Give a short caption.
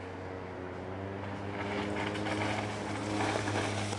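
Mountain bike riding down a forest dirt trail: tyres rolling and crunching over dirt and brushing through undergrowth.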